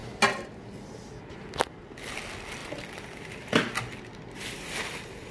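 Packaging being handled: three sharp knocks, the first under half a second in, the next about one and a half seconds in and the last near four seconds, with light rustling of wrapping and cardboard between and after them.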